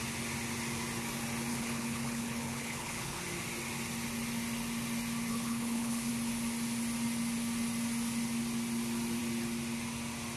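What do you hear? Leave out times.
Mini rice mill plant machinery running, with paddy moving inside a grain cleaning or separating machine: a steady mechanical hum carrying one constant low tone over an even hiss.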